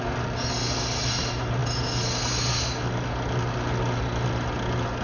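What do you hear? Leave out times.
Drill press motor running with a steady hum while its bit cuts a series of rivet holes through aluminium sheet and angle, each hole a short scraping hiss.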